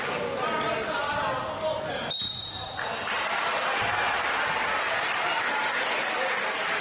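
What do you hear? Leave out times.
Basketball game in a school gym: many spectators shouting and cheering over one another, and a ball bouncing on the hardwood floor.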